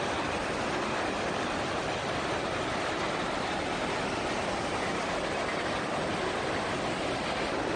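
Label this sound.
rushing water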